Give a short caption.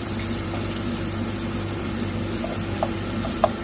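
Sliced mushrooms sizzling in oil in a nonstick pan, stirred with a wooden spatula that now and then knocks against the pan with a sharp click. A steady low hum runs underneath.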